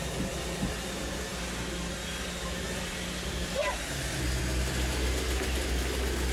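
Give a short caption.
Robot vacuum cleaners running: a steady whir and hiss over a low hum.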